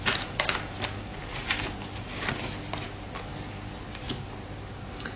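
Tarot cards being handled and a card laid down on a wooden table: faint, scattered soft clicks and slides of card stock, several close together in the first second, then a few more spaced out.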